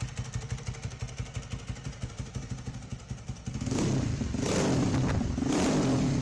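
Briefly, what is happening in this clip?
Ducati Supermono's single-cylinder desmodromic four-stroke engine idling with evenly spaced, lumpy firing beats.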